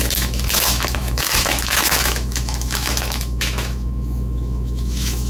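Wrapper of a 1990s baseball card pack crinkling and tearing as it is opened by hand, a quick run of rustles that dies down after about three and a half seconds.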